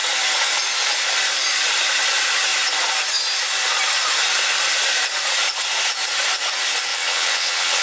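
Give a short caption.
Table saw running and cutting wood on a crosscut sled.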